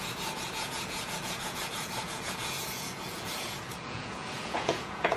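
240-grit sandpaper backed by a file, rubbed in steady strokes along a flat of an octagonal steel rifle barrel to soften the draw-filing marks, with a few short knocks near the end.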